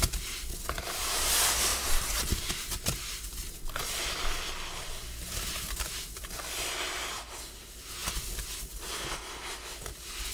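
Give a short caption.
Hands kneading and squeezing damp red sand in a plastic bowl: gritty rubbing and crumbling.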